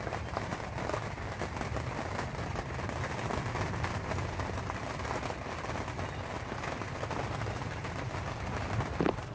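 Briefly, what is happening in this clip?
Steady heavy rain drumming on the canvas roof of a canvas tent, heard from inside as a dense, constant patter.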